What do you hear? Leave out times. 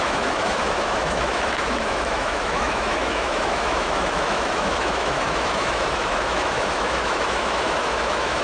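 Shallow mountain river running over stones: a steady rushing.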